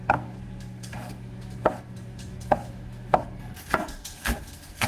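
Kitchen knife cutting on a wooden cutting board: slow single strokes through fish cake sheets, then quicker chopping of green onion from about four seconds in. A low steady hum underneath stops abruptly just before the faster chopping.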